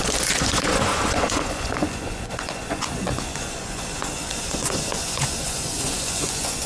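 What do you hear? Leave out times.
Plastic piping bag crinkling and soft batter squishing out as thick soufflé pancake batter is piped into metal rings in a frying pan.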